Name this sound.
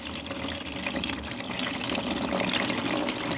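pouring water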